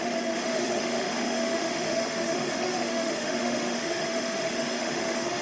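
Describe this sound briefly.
Kretor 15-litre stainless-steel tilting industrial blender running steadily, its blade whirling a batch of papaya into a liquid vortex: a constant motor hum.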